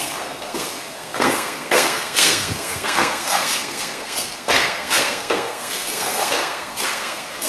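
Footsteps on a hard floor, roughly two a second in irregular runs, with the odd knock.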